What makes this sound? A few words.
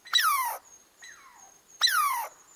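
squirrel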